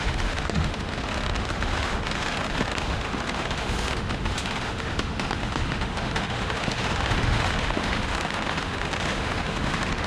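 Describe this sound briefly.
Rain falling in the street, with gusting wind buffeting the microphone as an uneven low rumble. Many sharp little clicks run throughout, likely raindrops striking close by.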